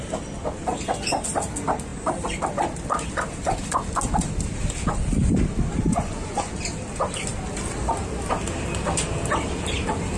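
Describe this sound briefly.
Chickens clucking and pecking at scattered feed on a concrete yard.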